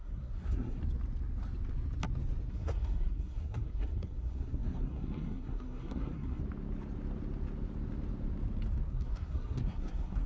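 Car engine running under load as it crawls over a rough, rocky track, with a steady low rumble and scattered sharp knocks and rattles as stones strike the car's underside.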